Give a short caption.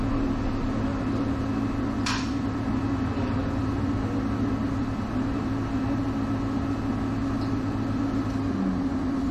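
Sandwich toasting oven running.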